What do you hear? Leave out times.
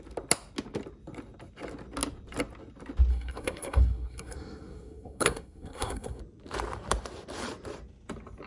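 Small plastic clicks and taps as the HO-scale Athearn locomotive chassis is handled and set on the track.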